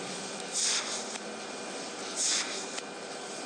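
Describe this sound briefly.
CNC laser cutter cutting steel plate.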